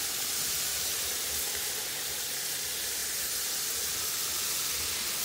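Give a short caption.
Meat cooking in a metal pot on the stove, giving a steady, even sizzling hiss.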